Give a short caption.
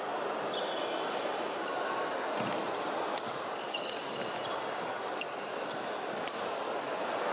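Badminton rackets striking the shuttlecock in sharp scattered smacks, with sneakers squeaking on the wooden court floor, over the steady hubbub of voices and play in a large, echoing sports hall.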